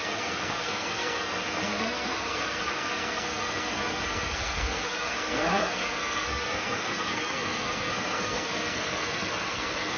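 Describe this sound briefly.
Handheld electric hair dryer blowing steadily.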